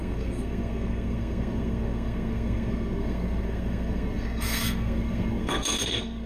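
A steady low hum, then a short scrape about four and a half seconds in. About a second later comes a quick run of light metallic clinks from a ratchet and the metal drain plug being handled over a drain bucket.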